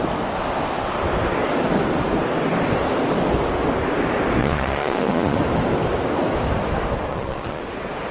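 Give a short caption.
Fast river rapids rushing steadily over rocks, with wind buffeting the microphone.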